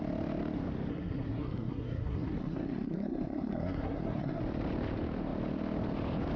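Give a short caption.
Dirt bike engine running hard under way.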